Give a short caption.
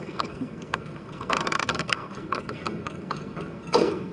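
Scattered light knocks and clinks of glassware and small objects being handled and set down on a wooden table.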